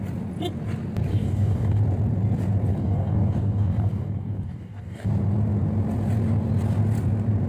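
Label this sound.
bus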